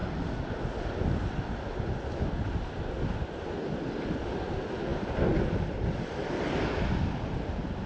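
Atlantic surf washing and breaking over the rocks below, with wind buffeting the microphone in low rumbles; the surf swells briefly about six and a half seconds in.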